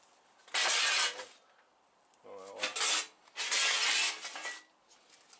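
Two bouts of metallic clattering and rustling, each about a second long, as parts are rummaged through in a search for a spare part.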